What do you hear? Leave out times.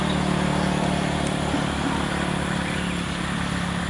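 A motor running steadily, an even low hum with a fast pulse beneath it.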